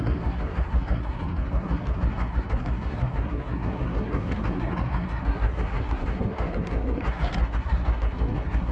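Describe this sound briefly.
Engine aboard a small fishing boat running steadily at low speed, a deep, fast, even throb.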